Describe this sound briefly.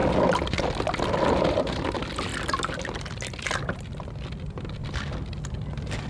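Hands rummaging through plastic balls floating in a tub of water: light clicks of plastic balls knocking together and small splashes.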